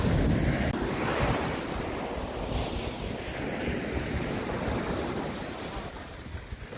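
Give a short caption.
Sea waves breaking on a sandy beach.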